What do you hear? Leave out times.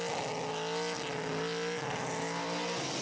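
LS1 5.7-litre V8 in a VP Commodore doing a burnout: the engine is revved hard, its pitch rising and falling over and over as the throttle is worked. Tyre screech runs underneath.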